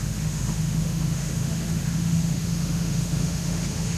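A steady low engine hum, like a motor idling, held at an even pitch throughout.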